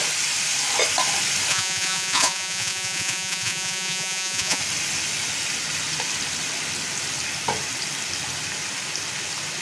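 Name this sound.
frying chicken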